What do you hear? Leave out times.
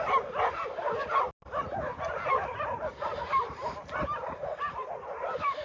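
Many dogs barking and yelping at once in a dense, continuous chorus.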